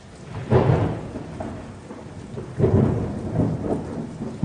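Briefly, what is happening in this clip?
Steady rain with peals of thunder.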